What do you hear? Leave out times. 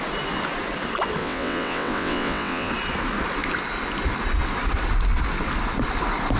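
River water rushing steadily over stones, with a few faint clicks here and there.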